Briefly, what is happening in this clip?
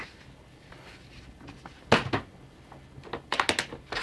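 Paper booklets and leaflets being handled and lifted out of a cardboard box.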